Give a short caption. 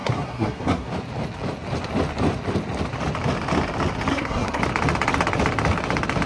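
Rock crusher running under load, a steady machine drone with a dense, rapid clatter of knocks from rock being broken.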